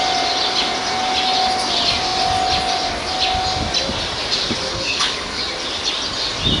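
Small birds chirping and twittering over outdoor ambience. A faint steady tone, broken by short gaps, stops about three and a half seconds in, and a sharp click comes near the end.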